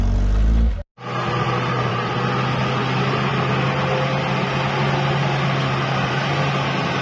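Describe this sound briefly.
Off-road 4x4's engine revving up and down under load, with heavy low rumble, as it tries to pull out of mud on a clutch that is worn out.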